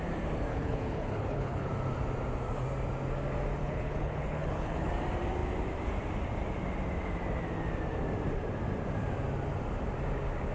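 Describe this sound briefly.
Honda CBF600's inline four-cylinder engine pulling along on the road.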